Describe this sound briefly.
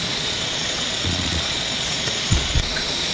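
Steady hiss of a boiling water bath: water bubbling in a glass beaker over its heater.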